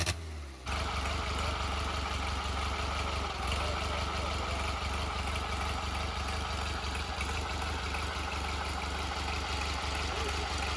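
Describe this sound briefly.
1928 Indian Ace 4's air-cooled inline four-cylinder engine running steadily at idle.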